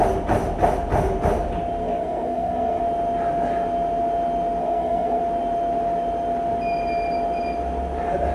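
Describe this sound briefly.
Rapid, even footfalls striking a treadmill belt at sprint pace over the steady whine of the treadmill motor.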